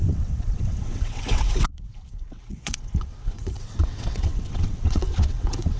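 Wind buffeting the microphone with a low rumble, with scattered light knocks and clicks, the clearest about two and a half seconds in and near the end.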